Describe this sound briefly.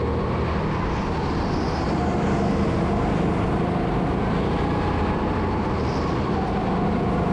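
Go-kart running at racing pace on track: a motor whine that rises and falls with speed over a steady rumble.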